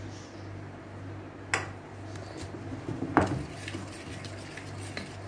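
Wire whisk clinking and scraping against a stainless steel mixing bowl while flour is stirred into creamed butter and sugar. Two sharp metal knocks stand out, about one and a half and three seconds in, followed by quick light clinks of the whisk.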